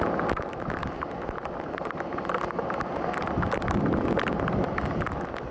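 Heavy, wind-driven rain: a dense hiss of downpour with wind buffeting the microphone, many sharp ticks of drops striking close by, and a low rumble underneath. It fades out at the very end.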